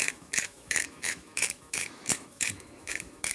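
Hand pepper grinder being twisted, cracking peppercorns in an even run of short grinding strokes, about three a second.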